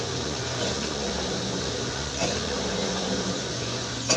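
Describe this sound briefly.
Top-load washing machine filling its tub with water: rushing water over a steady low hum.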